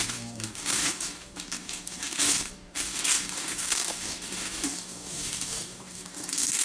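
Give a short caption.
Thin clear plastic wrapping crinkling and rustling as it is pulled and worked off a plastic toy helmet.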